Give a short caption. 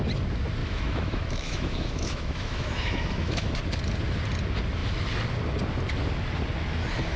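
A 115 hp outboard motor running steadily as the skiff moves across open water, with water rushing along the hull and wind buffeting the microphone.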